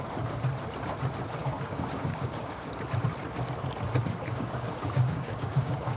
Rummelsburger See, Berlin, Deutschland - Tretboot
ride on a pedal boat, on the river Spree.
(Sony PCM D50 120°)
Berlin, Germany, 10 June 2012, 12:40